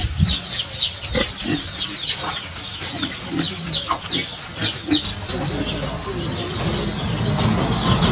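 Birds chirping in many short, high peeps, thinning out in the second half. A low rumbling noise builds up through the second half and cuts off at the end.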